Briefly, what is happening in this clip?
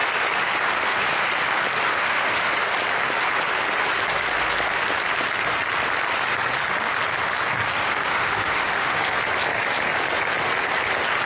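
Large audience applauding, a steady dense clapping that holds at an even level.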